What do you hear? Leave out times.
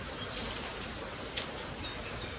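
Small forest birds chirping in short, high runs of notes again and again, over a quiet forest background.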